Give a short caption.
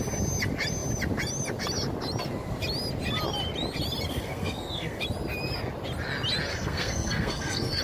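A flock of ring-billed gulls calling: many short, bending cries scattered throughout, over a steady low background rumble.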